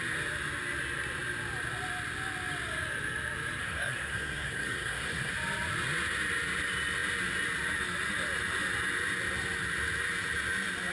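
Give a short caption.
Snowmobile engines running at low speed, their pitch wavering up and down, over steady wind hiss on the helmet microphone.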